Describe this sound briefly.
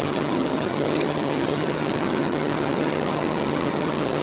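Steady rush of river current running over riffles.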